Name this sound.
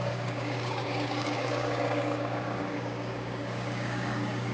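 car engine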